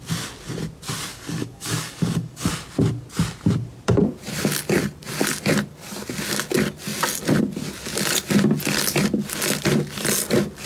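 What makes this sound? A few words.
scissors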